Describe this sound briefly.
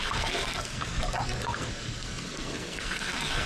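Shallow river water trickling and babbling over a riffle, with many small bubbling ticks.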